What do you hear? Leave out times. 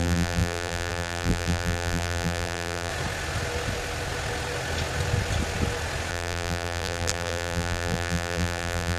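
Close-up eating sounds: fingers picking through fish curry on a metal plate, a few small clicks, and chewing. Under them runs a steady mechanical hum.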